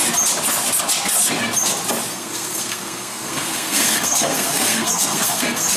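All-electric RJE Magellan LD automatic corrugated boxmaker running in production: a steady mechanical rumble with frequent clacks and knocks, and brief high squeaks now and then.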